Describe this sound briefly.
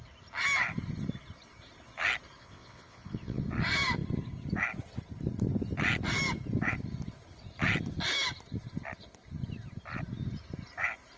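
Grey heron calling over and over.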